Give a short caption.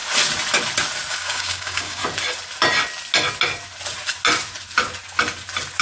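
An egg frying in a hot cast-iron skillet, sizzling steadily, while an old handmade metal spatula scrapes and taps against the pan.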